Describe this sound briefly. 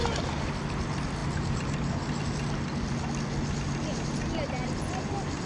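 Steady rushing noise of a flowing river.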